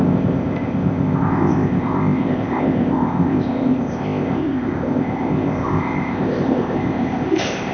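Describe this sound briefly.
London Underground S7 Stock sub-surface train running into the platform and braking to a stop, over a steady rumble.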